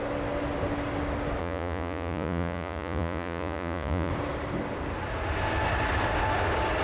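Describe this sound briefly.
Jet airliner engine noise with passing road traffic, a steady rumble and hiss.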